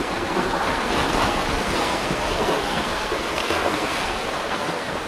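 Sea waves washing steadily, with wind buffeting the microphone.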